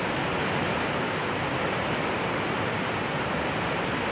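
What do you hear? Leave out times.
Creek in flash flood: muddy floodwater rushing steadily past and against a cut bank.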